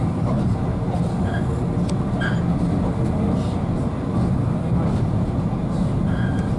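Heritage railway compartment coach running along the track, a steady low rumble of wheels on rail with a few scattered clicks and short squeaks.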